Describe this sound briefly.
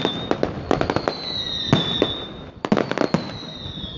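Fireworks display.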